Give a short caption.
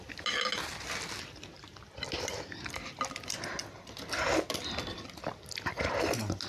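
Close-miked eating of spicy crab noodle soup: noodles slurped in several loud bursts, with chewing, biting and crunching of crab, and many small clicks.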